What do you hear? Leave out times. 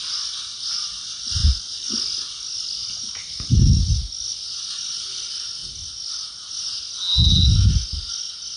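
A steady, high-pitched, fast-pulsing chorus of insects.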